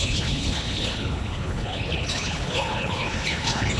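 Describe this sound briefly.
Several small birds chirping and trilling in a busy, overlapping chorus, over a steady low rumble.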